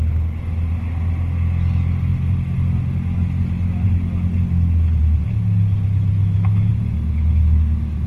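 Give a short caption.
Tractor engine running, its revs stepping up and down.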